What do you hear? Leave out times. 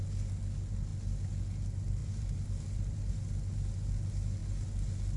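Onions and mushrooms sizzling in an electric skillet, over a steady low hum.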